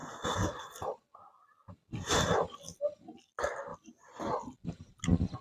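Close-up mouth sounds of a person eating: chewing a mouthful of food, with breaths between, in short separate bursts with brief quiet gaps.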